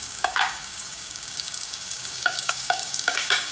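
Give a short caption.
Chopped shallots and garlic frying in coconut oil in an earthenware pot under a lump of freshly added ground curry-leaf paste: a steady sizzle with scattered sharp pops.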